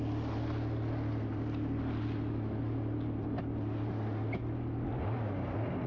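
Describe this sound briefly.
Personal watercraft (jet ski) engine running steadily at an even pitch.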